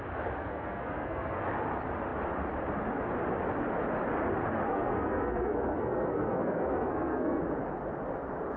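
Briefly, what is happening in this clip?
Mitsubishi F-2B fighter's single F110 turbofan at high power through a touch-and-go, a loud continuous jet roar.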